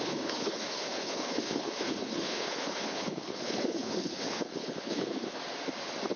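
Taxiing Airbus A330-200's Rolls-Royce Trent 700 jet engines running as a steady rushing hiss, with wind gusting on the microphone.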